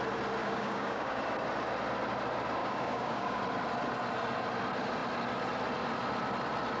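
Heavy road-construction machinery's engine running steadily during asphalt paving, with a constant hum that cuts off suddenly near the end.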